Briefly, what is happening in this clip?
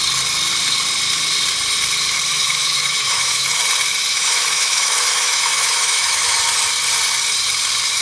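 DCSENG orbital pipe cutting machine running.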